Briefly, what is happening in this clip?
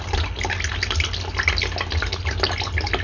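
Small indoor tabletop water fountain, its little waterfall trickling and splashing steadily into the basin, with fine drips throughout.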